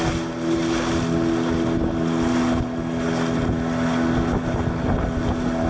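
Small wooden fishing boat's motor running steadily under way, with wind on the microphone and water rushing past the hull.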